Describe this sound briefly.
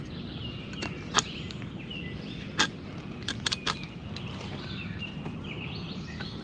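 A tree-climbing stick being strapped to a trunk by hand: rope and strap rustling.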